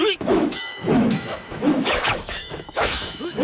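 Swords clashing in a fight: several sharp metallic clangs, each left ringing.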